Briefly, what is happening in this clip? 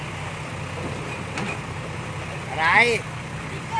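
Diesel engine of a Hino dump truck running steadily at low revs as the truck drives slowly over loose sand.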